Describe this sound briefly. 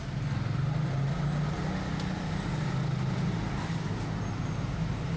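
Steady low hum of a vehicle engine idling.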